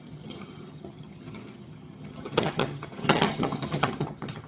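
Folding baby saucer seat dragged across a wooden floor by a toddler, its metal frame scraping and rattling. It is a rough, uneven scrape that starts about halfway through and stops shortly before the end.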